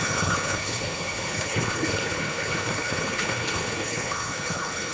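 Stand mixer running steadily, its beater whipping cream cheese buttercream in a steel bowl: a constant motor whir.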